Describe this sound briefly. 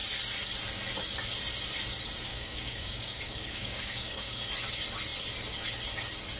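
Whiting fillets deep-frying in hot oil.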